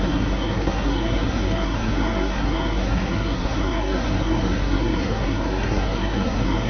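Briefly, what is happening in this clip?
Steady machine hum, a low buzz with several steady tones above it, unchanging throughout.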